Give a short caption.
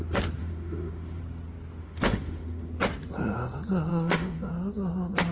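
Hatchet chopping into a log standing on a chopping block.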